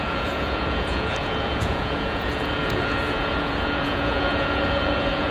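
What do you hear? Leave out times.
Four jet engines of an Emirates Airbus A380 at takeoff power as it rolls and lifts off, a steady broad noise with a few faint held tones.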